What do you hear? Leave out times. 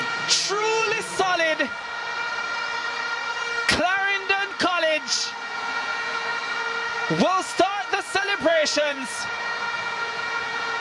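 Stadium crowd noise with horns blowing in the stands.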